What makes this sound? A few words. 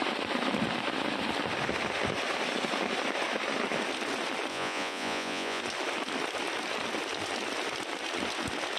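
rain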